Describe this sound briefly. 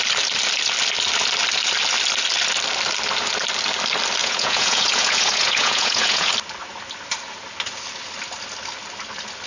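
Chicken pieces deep-frying in hot oil in an iron wok: a loud, dense sizzle full of crackling pops.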